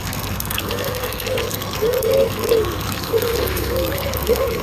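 Water trickling and pouring steadily from the pond's slipway filter return into the raised pond. A run of low, rising-and-falling tones sounds over it from about a second in.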